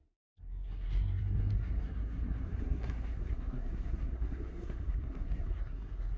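Steady low engine and drivetrain rumble of a 4x4 heard from inside its cabin, with a dog panting close by.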